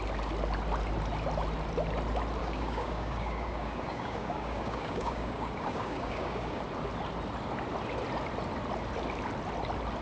registrazione effettuata sulla sponda del fiume Candigliano con uno Zoom H2N in modalità MS